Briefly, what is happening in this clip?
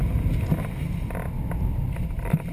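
Wind rushing over a camera mounted on a flying kite.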